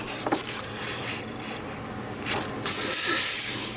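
Glossy magazine pages being turned by hand and pressed flat: a faint paper rustle, then a louder rubbing swish about three seconds in.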